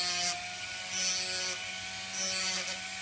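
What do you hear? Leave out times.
Handheld rotary tool running with a steady whine while its small abrasive wheel grinds and smooths a green carving-wax model with a hissing scrape.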